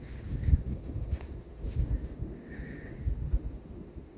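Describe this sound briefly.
Footsteps walking through snow, an uneven run of soft steps with a low rumble on the microphone.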